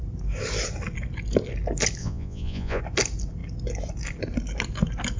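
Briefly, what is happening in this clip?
Close-miked chewing and biting of creamy pasta with grilled chicken: many short, irregular mouth clicks and smacks.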